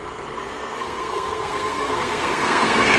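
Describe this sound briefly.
Green-and-white VR electric passenger train running past a station platform.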